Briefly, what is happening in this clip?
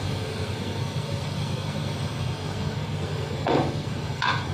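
Steel tongs and a ladle clanking against a metal frying pan as a vegetable stir-fry is tossed.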